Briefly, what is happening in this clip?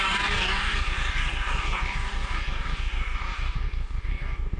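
A 27cc two-stroke gas engine in a large-scale FG RC truck revving up and down as the truck drives and spins in snow.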